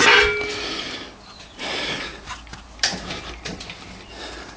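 A sharp metal clank with a brief ring as a steel axle stand is taken hold of, then quieter knocks and rustling as it is handled and moved under the car.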